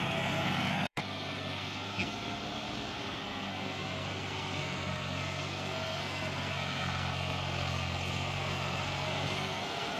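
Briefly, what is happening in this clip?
Massey Ferguson 260 tractor's three-cylinder diesel engine running steadily under load while hauling a heavily loaded sugarcane trolley.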